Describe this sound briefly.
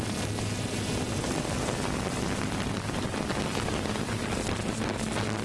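Quadcopter drone's propellers running with a steady, unchanging hum, with wind noise on the microphone.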